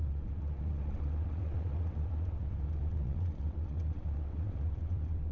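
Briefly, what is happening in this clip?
Motorhome driving at steady speed, a continuous low rumble of engine and tyre noise heard from inside the cab.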